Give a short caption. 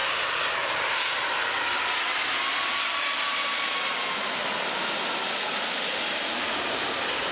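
Boeing 777-200ER jet engines on final approach passing low overhead.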